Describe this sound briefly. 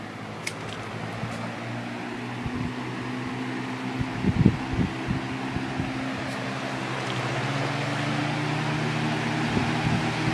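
Lasko 3733 20-inch box fan running on high: a steady rush of air over a low motor hum, with a few sharp knocks in between.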